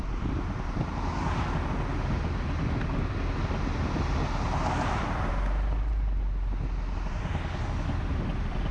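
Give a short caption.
Suzuki Burgman AN400 maxi-scooter's single-cylinder engine running while riding, heard from a camera mounted on the scooter, under a steady deep rumble of wind on the microphone.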